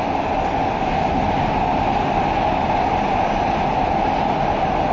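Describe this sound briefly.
Soviet-built 81-572 metro car running through a tunnel, heard from inside the passenger compartment.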